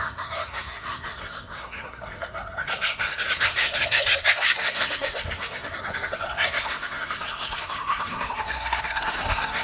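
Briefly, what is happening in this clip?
A group of laughing kookaburras calling together, their rapid chuckling notes swelling into loud bouts and dying back in waves.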